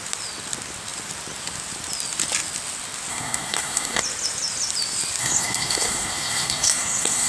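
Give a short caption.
Wood campfire crackling, with irregular sharp pops from the burning logs. Small birds chirp faintly at times in the background.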